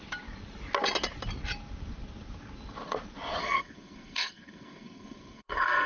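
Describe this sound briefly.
Garlic cloves being peeled by hand over a wooden cutting board, with a few sharp clicks and knocks as the knife and cloves are handled on the board.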